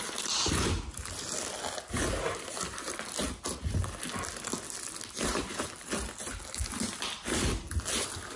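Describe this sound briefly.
Hands kneading and squeezing glossy slime mixed with clay and glitter in a glass dish.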